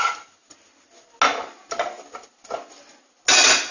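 Wooden spatula scraping and knocking in a nonstick kadai while spreading oil around the pan: two short scrapes about two seconds apart, the second louder, with a few light taps between.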